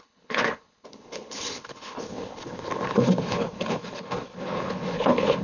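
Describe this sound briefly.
Gummed paper tape and cardboard rustling and scraping as the tape is pressed and smoothed along the inside bottom of a cardboard box.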